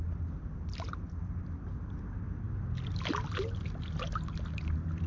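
Steady rush of river water, with a run of short clicks and rustles in the second half.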